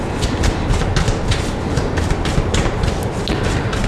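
A tarot deck being shuffled by hand: a soft, quick run of card clicks, with one sharper snap about three and a half seconds in.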